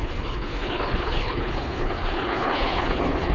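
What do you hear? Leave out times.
Piston-engined propeller aircraft flying past.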